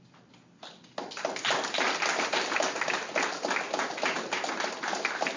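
A small group applauding: many hands clapping at once, starting about half a second in and carrying on.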